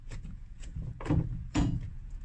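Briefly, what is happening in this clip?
Hands pressing and patting a new leather sole down onto a freshly glued shoe: an irregular run of soft pats and knocks.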